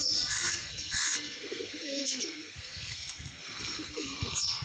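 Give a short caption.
Domestic pigeons cooing over and over from a loft full of birds, mixed with short high chirps of other birds.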